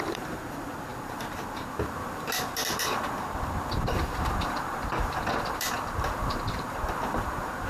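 Handling noise: scattered sharp clicks, a few light knocks and faint rustling as the camera is moved about over a wicker basket. The clicks cluster about two and a half seconds in and again near six seconds.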